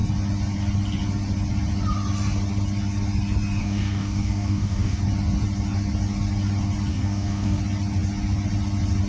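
Steady low machine hum, like a motor running at a constant speed, with no rise or fall.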